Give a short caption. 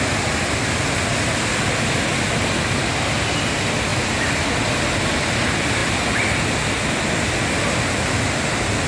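The Rain Vortex, a tall indoor waterfall pouring from the glass dome into a pool, giving a steady, even rush of falling water.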